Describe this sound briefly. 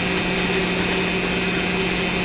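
A steady low electrical hum, with faint handling sounds of fingers and a blade on adhesive shading film laid over a comic page.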